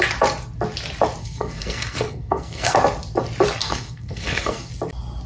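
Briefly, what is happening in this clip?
A bare hand squeezing and mashing potatoes with oil and chopped herbs in a glass bowl.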